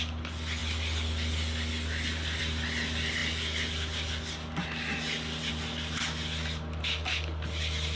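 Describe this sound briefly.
Fine wet sandpaper (2000 grit) rubbing steadily over a plastic headlight lens as the oxidised surface is wet-sanded.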